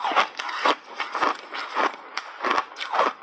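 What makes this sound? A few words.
ice crunching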